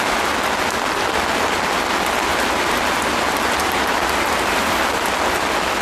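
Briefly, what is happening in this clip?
Steady rain falling on a tent shelter's fabric: a dense, even patter of many small drops.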